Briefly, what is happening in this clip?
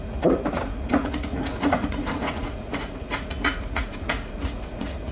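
Shih Tzu puppy's claws tapping against mirror glass.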